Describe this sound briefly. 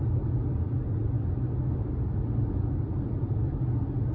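Steady low rumble of a car's road and tyre noise, heard inside the cabin while driving at highway speed.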